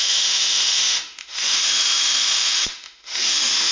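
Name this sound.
cordless drill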